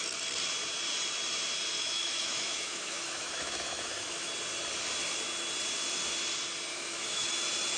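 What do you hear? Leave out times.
A few light clicks.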